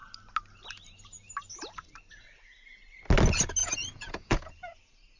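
Small birds chirping in short, high, gliding calls. About three seconds in comes one loud thump, and a lighter knock follows just under four and a half seconds in.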